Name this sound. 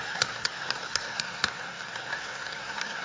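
applause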